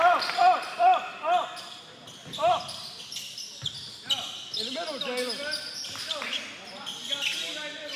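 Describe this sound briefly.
Basketball game in a gym: spectators and players talking and shouting over one another, with the ball bouncing on the court.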